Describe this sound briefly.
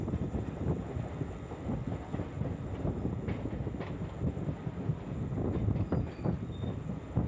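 Electric local train running, heard from inside the coach: a steady rumble with wheels knocking irregularly over the track.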